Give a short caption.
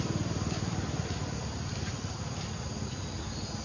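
Outdoor ambience: a steady low rumble under a steady high insect drone.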